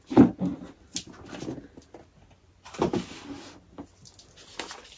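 Hands handling an advent calendar box and its small wrapped packet: a few light knocks and rustles with quiet gaps between, the loudest about half a second in.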